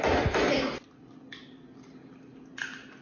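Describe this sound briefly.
Eggs being knocked against the rim of a mixing bowl to crack them.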